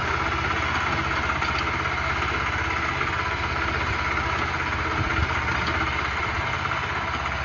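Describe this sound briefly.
BCS 622 reaper-binder's engine running steadily as the machine cuts wheat.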